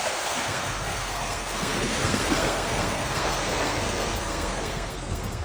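Wind buffeting the microphone over rushing, splashing sea water, a steady noise with no pauses.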